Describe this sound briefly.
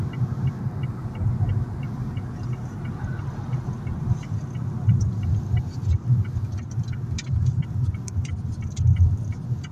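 Road noise inside a moving car: a steady low rumble of engine and tyres.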